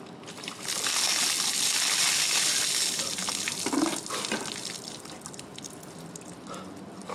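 A bucket of ice water poured over a person, gushing for about two seconds starting around half a second in, then dripping and splashing onto the pavement.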